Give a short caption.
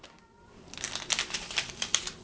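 Clear plastic bags of diamond painting drills crinkling as they are handled and unfolded.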